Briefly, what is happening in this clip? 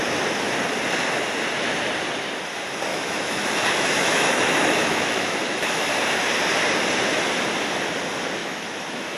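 Ocean surf.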